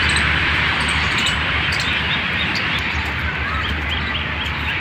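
Steady background hum of road traffic with a few faint bird chirps.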